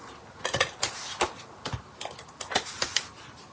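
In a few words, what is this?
tape runner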